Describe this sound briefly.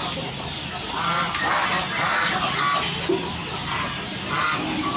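Domestic poultry calling in short repeated honks and clucks, about six calls.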